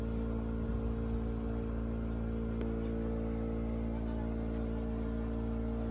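Motor tour boat's engine running steadily at cruising speed while under way, a constant droning hum.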